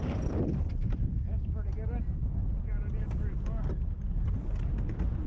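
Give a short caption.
Strong wind buffeting the microphone over water rushing past the hull of an Olson 29 sailboat under sail, a loud steady rumble.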